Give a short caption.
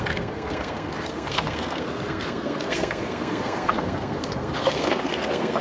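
Choppy shallow saltwater sloshing and lapping around a wading angler, irregular and unbroken, with wind buffeting the microphone.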